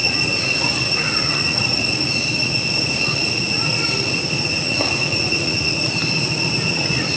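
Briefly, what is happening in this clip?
Insects calling in a steady, high ringing drone of several tones.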